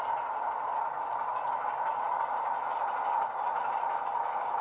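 DCC sound decoder in a Heljan Class 33 model locomotive playing a recorded Class 33 diesel engine through the model's small 27 mm bass-enhanced speaker, running steadily as the locomotive moves along.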